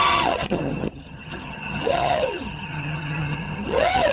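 FPV quadcopter's DYS 2206 brushless motors whining, the pitch rising and falling with the throttle. It punches up at the start and cuts to near idle about half a second in as the drone flips. A short burst follows, then it sits low for about a second and climbs again near the end. Heard close from the onboard camera.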